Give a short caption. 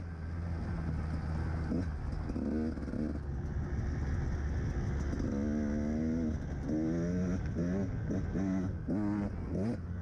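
Dirt bike engine under way on an enduro trail, revving up and down over and over as the throttle is worked.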